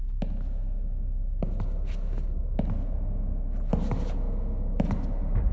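Slow, evenly spaced footsteps of hard leather dress shoes on a tiled floor, about one step a second, over a steady low hum.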